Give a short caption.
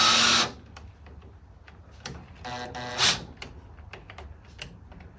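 Cordless Schwartmanns Beady beading machine on a Makita battery drive.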